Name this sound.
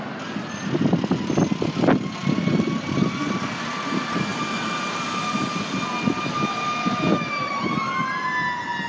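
fire engine siren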